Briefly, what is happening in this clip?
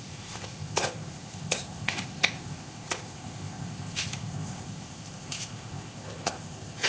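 Whole chicken on onions in smen and oil in a metal pot as it heats: scattered crackles, clicks and knocks as the chicken is shifted in the pot.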